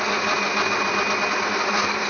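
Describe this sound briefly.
Countertop blender grinding bread into bread crumbs.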